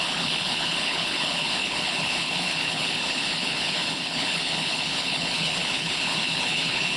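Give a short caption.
Sawmill band saw running and cutting lengthwise through a log: a loud, steady, unchanging noise.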